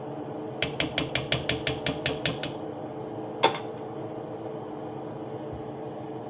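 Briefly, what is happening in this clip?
A spoon or spatula clacking against the side of a mixing bowl while a thick dip is stirred by hand.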